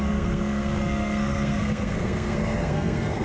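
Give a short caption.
Yamaha sport motorcycle's engine heard onboard, held at steady high revs.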